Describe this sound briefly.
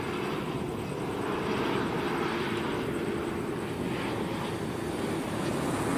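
Airbus A330-900neo airliner on final approach with gear down, its Rolls-Royce Trent 7000 jet engines giving a steady, low rumble.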